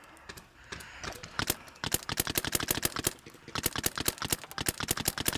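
Planet Eclipse EMF100 paintball marker firing: a few scattered shots, then from about two seconds in, rapid strings of shots at about eight a second.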